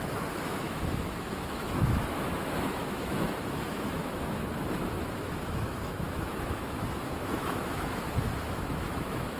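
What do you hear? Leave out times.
Ocean surf washing and breaking against the rocks below, with wind buffeting the microphone. The wash is steady.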